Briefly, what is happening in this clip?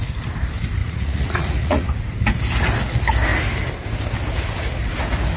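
A quiet stretch with a few faint scrapes and taps of a hand hoe working soil, over a low steady rumble.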